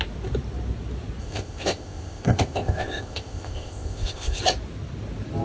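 Single-edged razor blade scraping modelling putty flush over a plastic model part: faint, irregular scrapes and light ticks of the blade on the plastic.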